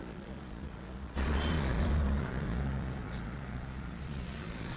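Street ambience: a low vehicle rumble and indistinct voices. The level jumps suddenly about a second in and again near the end.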